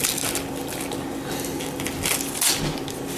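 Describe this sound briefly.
Wrapping paper crinkling and tearing in short bursts of rustling as a child unwraps a small present.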